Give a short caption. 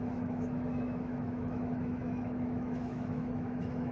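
A steady mechanical drone with a constant low hum.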